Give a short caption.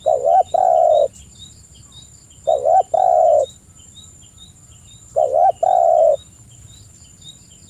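Spotted dove cooing.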